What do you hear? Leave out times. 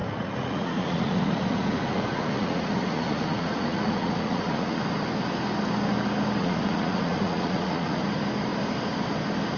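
Diesel engines of heavy recovery cranes running steadily under load while they lift an overturned cement mixer truck upright.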